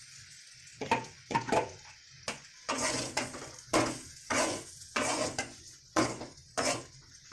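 Metal spatula scraping and stirring meat-and-potato singara filling in a kadai, in repeated strokes about once or twice a second starting about half a second in. A steady sizzle of frying in a little oil lies underneath.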